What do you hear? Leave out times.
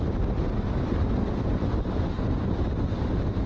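Steady wind buffeting on an outside-mounted camera microphone, mixed with tyre and road noise from a car driving at highway speed.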